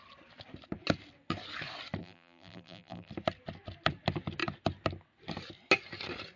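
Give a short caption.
A spoon stirring a thick sukhiyan filling of cooked green gram, jaggery and coconut in a stainless steel bowl, with frequent irregular clinks and knocks against the bowl and short scrapes.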